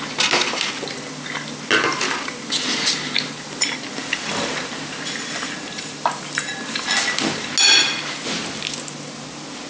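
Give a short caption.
Close-miked chewing of rice and vegetable curry, with a metal spoon scraping and clinking against the plate.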